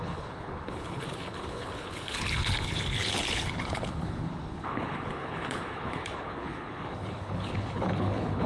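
Water poured from a large plastic bottle into a plastic basin of peeled onions, splashing onto them. About five and a half seconds in there is a sharp click, and near the end hands swish the onions in the water.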